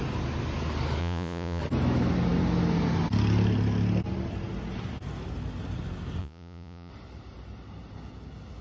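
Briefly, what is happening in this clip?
Busy city street traffic: car and motorbike engines running, in several short clips that cut off abruptly.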